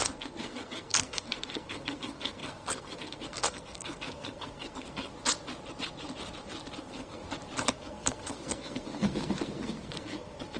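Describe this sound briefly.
Guinea pigs chewing and gnawing on a slice of watermelon: a continual run of small, irregular crunching clicks.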